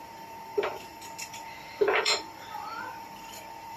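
A knife cutting through a raw potato and the slices dropping onto a metal baking tray with light clacks, once a little under a second in and a louder cluster about two seconds in.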